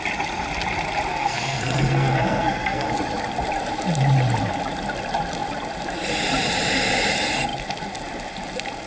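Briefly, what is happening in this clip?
Scuba diver breathing through a regulator underwater, muffled by the camera's waterproof housing.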